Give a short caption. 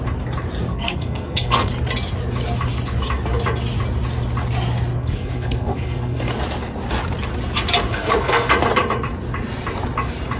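Baby raccoons being pulled from a roof cavity: scattered clicks and rustling of nest material being handled.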